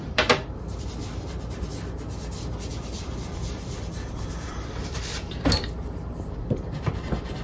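Soft pastel being worked into watercolor paper by hand, a faint dry rubbing and scratching as the colour is blended with the fingertips. Two brief louder taps come about half a second in and near six seconds.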